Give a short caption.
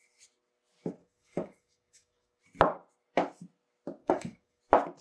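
Hands patting and pressing egg pasta dough flat on a floured wooden board.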